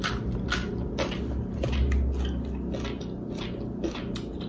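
Close-up eating sounds: chewing a crunchy raw green vegetable, a run of crisp crunches a few times a second.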